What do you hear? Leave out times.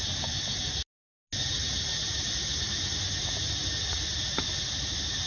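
Steady high buzzing chorus of forest insects.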